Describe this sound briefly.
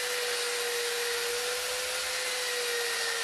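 Clamped power tool spinning an abrasive wheel with a steady motor whine, as a steel knife blank is ground against it with a continuous hissing grind.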